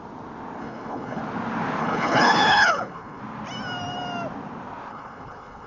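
A car drives past, its noise swelling to a peak about two and a half seconds in and then fading. Its horn sounds twice as it passes: the first honk drops sharply in pitch as the car goes by, and the second is lower and steady.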